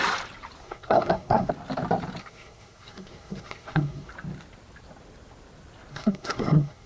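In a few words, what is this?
pouring water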